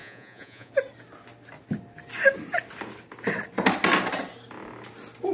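Short, irregular bursts of non-speech vocal sound, some breathy and some with pitch, the loudest cluster in the middle.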